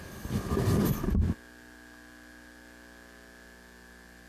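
A few loud knocks and rustles at the podium microphone. They cut off about a second in, and a steady electrical mains hum from the sound system follows.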